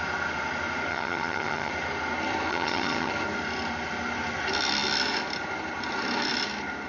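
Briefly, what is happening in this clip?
Drill press boring into brass in a cross peen hammer's head.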